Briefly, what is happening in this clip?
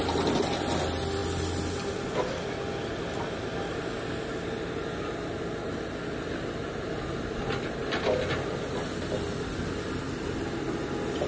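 Heavy diesel machinery running steadily as an excavator loads a dump truck, with a few sharp knocks and clatters scattered through.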